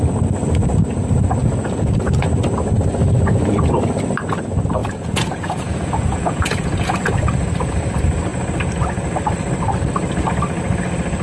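Wind buffeting the microphone in irregular gusts on open water, with scattered short high chirps in the background.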